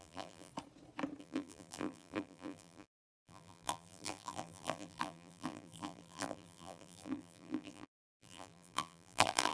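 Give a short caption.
Close-miked biting and chewing of a dense, crumbly dessert block: crisp crunching clicks and moist mouth sounds.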